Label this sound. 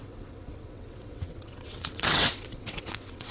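paper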